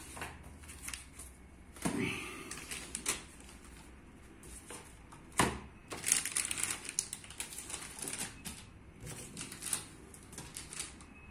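Plastic-bagged motherboard accessories and the cardboard box being handled: intermittent rustling and crinkling of plastic with light clicks. A sharper knock comes about five seconds in, followed by a second or so of denser crinkling.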